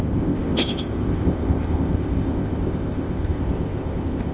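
Steady low rumble of a van's engine and road noise heard inside the cabin. There is one brief crackle about a second in.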